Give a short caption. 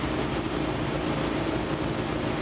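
Light single-engine propeller aircraft in flight: the engine and propeller drone steadily at a constant setting, heard from the cockpit.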